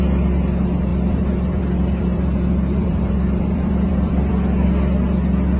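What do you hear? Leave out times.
Steady drone of a heavy vehicle's engine and road noise, heard from inside its cab while cruising on the highway, with a constant low hum.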